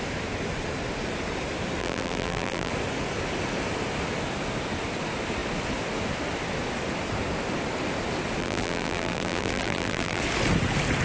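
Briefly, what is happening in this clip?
Shallow sea surf washing in over sand at the water's edge: a steady rush of small breaking waves and swash, swelling and easing.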